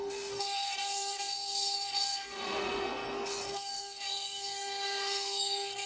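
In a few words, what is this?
CNC router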